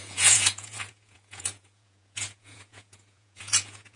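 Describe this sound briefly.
Brittle, flaky remains of an oxidised steel plate from a rocket stove's combustion chamber crunching and crackling in irregular bursts as they are crumbled between gloved fingers. The metal has burnt away to scale, which the owner thinks has oxidised.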